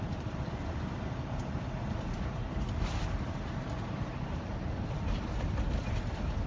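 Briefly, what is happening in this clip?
Cab noise of a semi truck at highway speed: the diesel engine's steady drone with tyre noise on wet pavement.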